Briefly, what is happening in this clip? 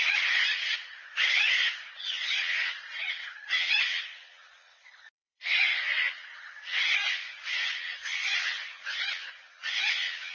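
Gang-gang cockatoo calls.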